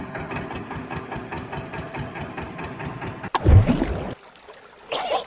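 Tractor engine sound chugging steadily with a rapid, even beat while the toy tractor drives. About 3.3 seconds in it is cut off by a loud splash as the toy drops into a tub of water, followed near the end by voices chattering and laughing.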